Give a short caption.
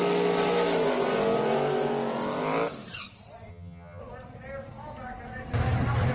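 Drag race car engine running loud and revving.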